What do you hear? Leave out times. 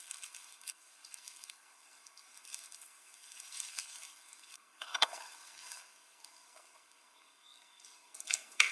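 Kimchi chili paste being scraped into a stainless-steel mixing bowl of green onions and stirred through them.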